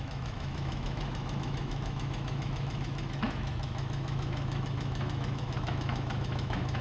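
Ferguson TE20 tractor's four-cylinder engine running steadily at idle on tractor vaporising oil (TVO). There is one sharp click a little before three and a half seconds in.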